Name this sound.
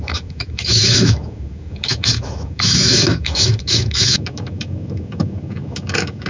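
RC toy car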